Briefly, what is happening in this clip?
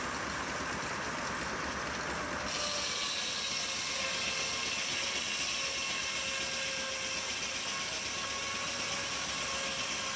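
Mobile steam engine driving an antique circular sawmill: steady, loud machinery running with a high hissing layer that comes and goes.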